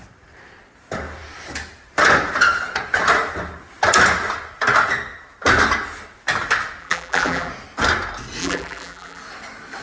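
Boots climbing a ladder: a series of knocks and clunks on the rungs, roughly one a second, starting about half a second in.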